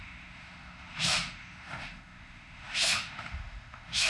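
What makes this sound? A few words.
breathing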